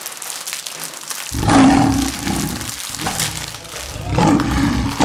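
A man's loud, drawn-out roaring yell that breaks in suddenly about a second in, followed by more loud shouting.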